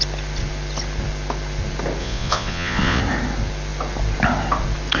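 A few faint, scattered keystrokes on a laptop keyboard, as a terminal command is finished and entered, over a steady low hum.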